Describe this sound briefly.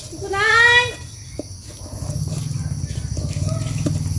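Cutting pliers snipping a plastic bottle, heard as a few sharp clicks.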